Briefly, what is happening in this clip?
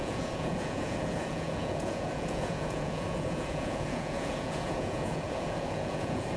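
EP2D electric multiple unit running at speed, heard from inside the passenger car: a steady rumble and rattle of wheels on rails, with a steady tone running through it.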